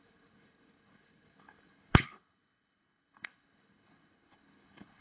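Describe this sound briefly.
Scissors snipping satin ribbon: three sharp single snips.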